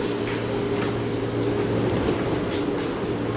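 JR East 205 series electric train standing at a station platform, giving a steady low hum with several even tones. A few faint ticks sound over it.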